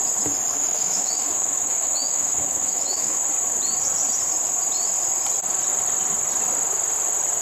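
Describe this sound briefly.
Insects chirring in one continuous high-pitched trill.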